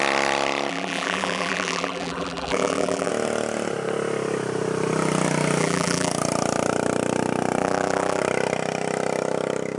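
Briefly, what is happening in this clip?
Racing motorcycle engines revving hard and passing one after another, their pitch climbing under acceleration and dropping away as each bike goes by.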